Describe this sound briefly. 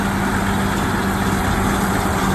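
Allis-Chalmers 7030 diesel tractor running steadily under load, pulling a John Deere 566 round baler that is picking up hay.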